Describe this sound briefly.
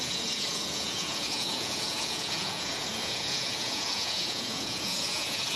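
CNC waterjet cutting machine's high-pressure jet cutting a workpiece in its water-filled catch tank, making a steady, even hiss.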